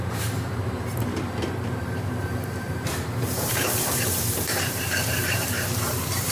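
Diced onions frying in oil in an aluminium pan, the sizzle growing louder from about halfway as they are stirred with a metal spatula, which knocks sharply on the pan twice; the onions are caramelizing too much. A steady low hum runs underneath.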